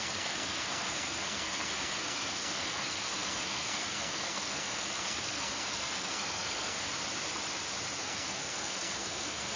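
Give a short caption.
Mountain stream running over rock slabs and small cascades: a steady, even rush of water.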